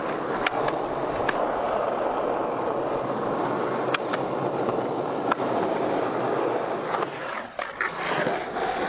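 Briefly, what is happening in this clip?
Skateboard wheels rolling over rough asphalt with a steady rumble, broken by many sharp clacks of tricks: tail pops, the board striking concrete ledges, and landings.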